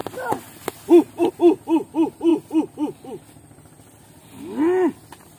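A voice hooting in a quick run of about nine short rising-and-falling hoots, about four a second, then one longer hoot near the end.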